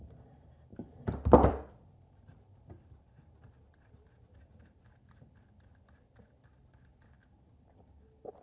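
Small handling sounds of metal pliers and a lamp switch's threaded retaining nut being loosened and turned by hand. A brief, loud knock and scrape comes about a second in, then faint ticks, with a few sharper clicks near the end.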